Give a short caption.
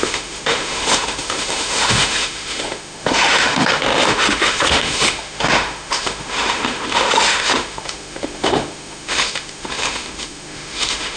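Plastic wrapping and foil-wrapped trading-card packs crinkling and tearing in irregular bursts of rustling as a sealed hobby box is unwrapped and its packs are taken out and stacked.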